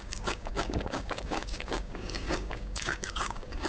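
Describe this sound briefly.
Close-miked biting and chewing of frozen matcha-coated shaved-ice balls: continuous crunching and crackling of ice between the teeth, with many sharp cracks as pieces are bitten off.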